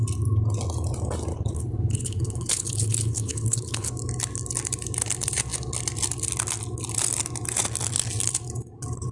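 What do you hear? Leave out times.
Clear plastic wrapping crinkling and tearing as it is pulled off plasticine blocks by hand, in irregular crackles over a steady low hum.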